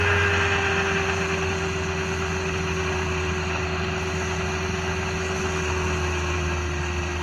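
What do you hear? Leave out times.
Motorcycle engine running at a steady cruising speed, heard from a camera mounted on the bike next to the fairing, its pitch drifting gently up and down with the throttle.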